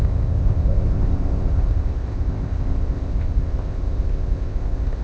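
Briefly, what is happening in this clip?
Motorboat under way, its engine running steadily with a deep, even rumble and a rush of water and wind over the bow.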